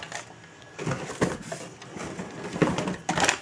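Clear plastic bag crinkling and rustling as a hand rummages among small plastic bottles and caps inside it, in irregular bursts with a brief lull about half a second in.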